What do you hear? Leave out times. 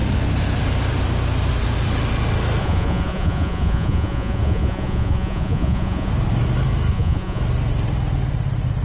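Honda VT250F Integra's V-twin engine running under way, over a steady rush of wind.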